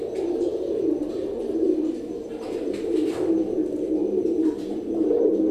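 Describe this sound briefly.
Domestic pigeons cooing continuously, their low warbling coos overlapping without a break.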